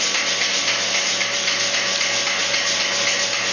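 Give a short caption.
Dairy parlour milking machine running: a steady loud hiss of the vacuum system with rapid, even clicking from the pulsators working the milking units.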